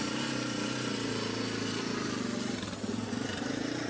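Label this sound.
engine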